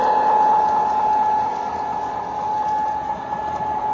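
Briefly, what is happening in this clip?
Toy electric train running on its track: a steady motor whine and whir with light clicking of wheels over the rail joints.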